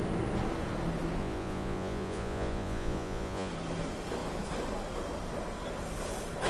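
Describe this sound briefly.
MBTA Orange Line subway train pulling out of the station.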